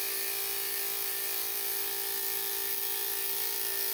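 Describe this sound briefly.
Electric dog clippers with a #5 blade running steadily, clipping the dog's coat, with a few faint knocks.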